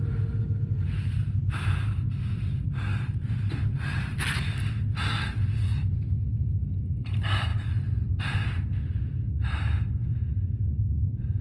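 A man panting hard and fast, short noisy breaths about two a second. They break off for a moment, then a few more gasps follow and stop near the end. A steady low rumble runs underneath.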